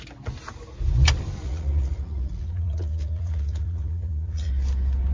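A few sharp clicks, then the Porsche Macan S's 3.0-litre twin-turbo V6 starts about a second in, flaring briefly and settling into a steady idle, heard from inside the cabin.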